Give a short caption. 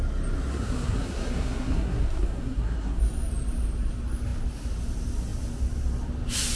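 Low, steady rumble of city street traffic.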